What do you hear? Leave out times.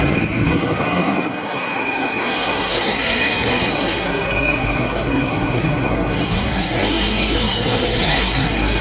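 Passenger train moving slowly through the station, its wheels squealing on the rails in several high steady tones over a low rumble.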